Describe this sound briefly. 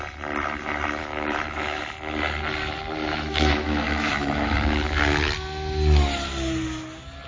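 XL Power Specter V2 electric RC helicopter flying 3D aerobatics: the brushless motor and main rotor whine, their pitch bending up and down again and again as the head is loaded and unloaded through manoeuvres, over a steady low rumble.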